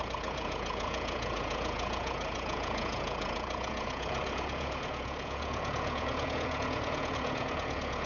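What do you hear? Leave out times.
Homemade 1927 Model T Ford tractor's four-cylinder flathead engine running steadily under way, pulling a walking plow.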